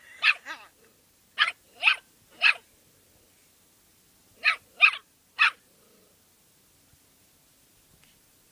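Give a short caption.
Small dog barking in quick clusters of two or three sharp, high barks.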